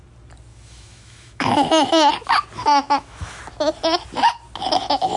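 A toddler laughing in short, high-pitched bursts, starting about a second in.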